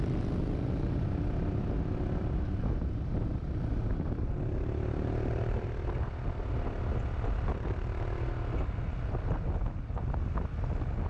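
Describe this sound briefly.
Peugeot Metropolis three-wheeled scooter riding at road speed: its engine runs steadily under heavy wind rumble on the handlebar-mounted action camera's microphone.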